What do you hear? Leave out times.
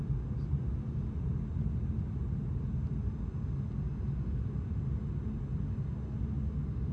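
Steady low rumble of jet engines and rushing air heard inside an airliner cabin on final approach, with a faint high whine over it.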